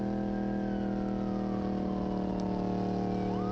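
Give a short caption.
Sport motorcycle engine running hard at highway speed with heavy wind rush, its pitch rising slowly as it speeds up.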